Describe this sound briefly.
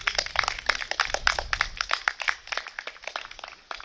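A burst of hand clapping from a few people.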